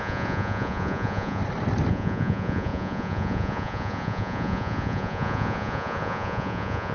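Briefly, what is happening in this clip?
Forestry fire trucks' engines running, a steady low rumble mixed with noise.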